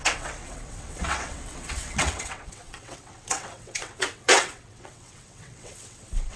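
Scattered sharp knocks and clatters, about seven in all, with a dull thump near the end: a plastic toy chain-gun blaster and its ammo belt being carried about and set down.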